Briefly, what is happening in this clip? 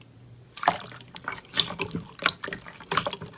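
Slime being pressed and squeezed by hand in a bowl: rapid wet squishing with crackling and popping.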